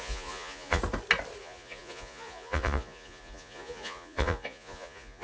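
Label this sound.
wooden spoon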